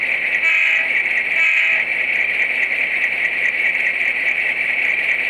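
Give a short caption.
Tsunami sound decoder in an HO-scale Athearn Genesis FP7 model diesel locomotive, playing its startup sequence through the model's small speaker.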